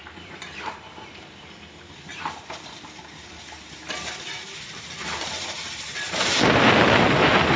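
Chicken pieces with masala being stirred in a hot steel kadai with a metal spatula: scraping and light clinks of metal on the pan, then a loud sizzling hiss for about two seconds near the end.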